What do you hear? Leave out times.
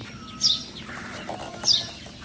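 A heavy plastic fishing kayak being slid and tipped down off a pickup's roof rack, with scattered knocks and scrapes of the hull on the rack.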